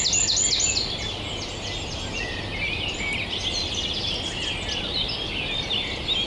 Unnamed Road, Neuenburg am Rhein, Deutschland - Vogelkonzert
Morgendliches Vogelstimmenkonzert am Rhein
Neuenburg am Rhein, Germany, 7 May 2019